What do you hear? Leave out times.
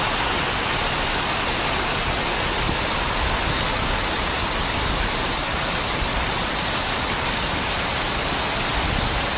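Shallow, stony river flowing over rocks as a steady rush. Over it, crickets chirp in a fast, even, high-pitched pulse.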